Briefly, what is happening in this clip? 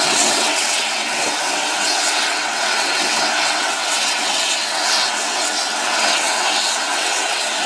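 The twin Garrett TPE331 turboprop engines of a BAe Jetstream 32 running steadily at low taxi power, giving an even propeller drone with a hissing whine above it.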